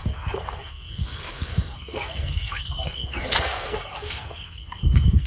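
Water splashing and trickling as a bamboo fish trap is lifted, tipped and shaken in shallow muddy water. A few sharper splashes stand out, the loudest just before five seconds in.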